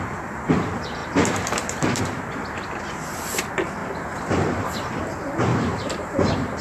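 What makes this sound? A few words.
pigeon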